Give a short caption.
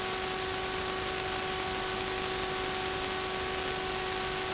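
Steady electrical hiss with a constant humming tone and its overtones, unchanging throughout: the noise of an analog FPV video link's audio channel, with no motor sound.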